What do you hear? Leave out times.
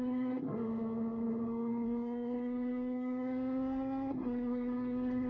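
Kawasaki ZX-10RR's inline-four running loud through an Arrow exhaust with the dB killer (baffle) removed, heard from the moving bike.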